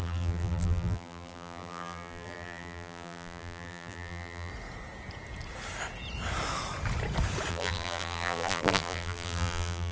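Wind buffeting the microphone for about the first second, then faint water lapping and splashing that grows a little louder in the second half as a hooked carp wallows at the surface.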